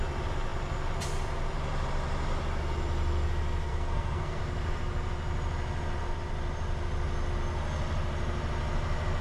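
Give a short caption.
Heavy rotator tow truck's diesel engine running steadily under way, with road noise, heard from inside the cab.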